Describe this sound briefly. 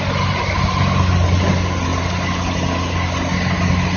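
Isuzu ten-wheel dump truck's diesel engine running steadily while the tipper body comes down and the truck moves off.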